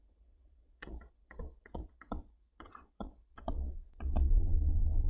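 Irregular light clicks and taps of a stylus on a tablet surface as words are handwritten. About four seconds in, a steady low rumble starts under the taps.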